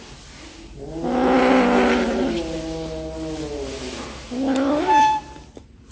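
Cat meowing in long, drawn-out calls: one long call starting about a second in and lasting about three seconds, a shorter one about four and a half seconds in, and another starting near the end.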